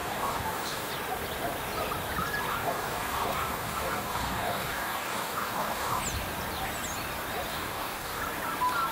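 Several small birds chirping and twittering in short, scattered calls, over faint low background noise.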